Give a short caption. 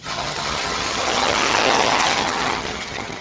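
A car spinning its tyres on loose wet dirt and leaves as it swings through a donut, with dirt spraying as a loud, rough hiss.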